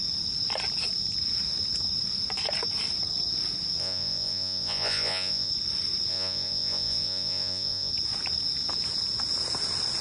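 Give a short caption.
Insects, likely crickets, trilling in one continuous high steady tone, with a few scattered sharp clicks and light taps over it.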